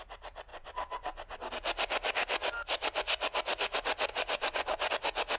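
Spirit box radio scanner sweeping through stations: a choppy stream of static pulses at about ten a second, growing louder about one and a half seconds in.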